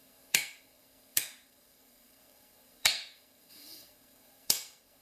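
Five sharp snaps at irregular intervals, each with a short ringing tail.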